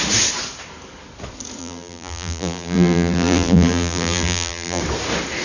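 Handling noise from a phone held close and moved about: scattered rustles and light knocks, the loudest a dull thump about three and a half seconds in, with a sharp click near the end.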